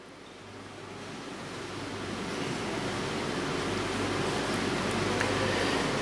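Steady hiss of background noise with a low hum, growing gradually louder, with a few faint clicks.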